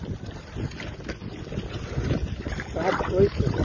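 Water sloshing and lapping in a metal livestock trough as sheep drink, with wind rumbling on the microphone. A brief call is heard near the end.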